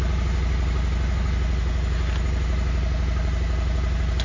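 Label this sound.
motorcycle engine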